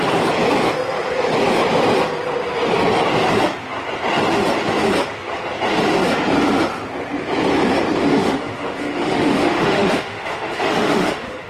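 Seibu 30000 series electric commuter train passing close by, its wheels clattering over rail joints in a loud rhythmic clickety-clack that surges about every second and a half. It dies away near the end as the last car goes by.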